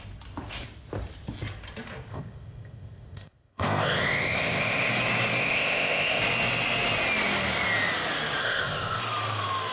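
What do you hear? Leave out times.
A few light clicks and knocks.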